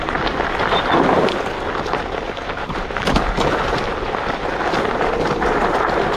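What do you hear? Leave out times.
Electric scooter on the move: wind buffeting the action camera's microphone over the rumble and rattle of the scooter, with scattered clicks and knocks and a faint steady whine.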